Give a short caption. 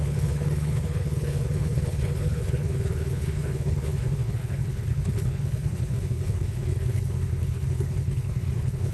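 Off-road buggy engine running steadily under way, heard from the open cab.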